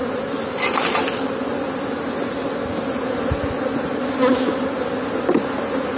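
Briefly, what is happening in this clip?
Honey bees buzzing around an open wooden hive, a steady low hum, with a few brief knocks.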